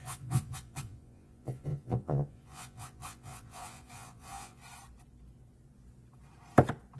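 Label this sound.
paintbrush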